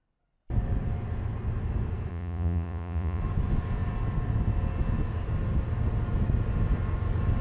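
BNSF diesel-electric locomotives running as they roll past: a steady low engine rumble with a steady whine over it, starting abruptly about half a second in.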